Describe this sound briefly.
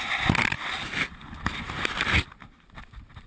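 Close handling noise: clothing and the camera rubbing and scraping against rock, with several sharp knocks, while crawling through a tight cave passage.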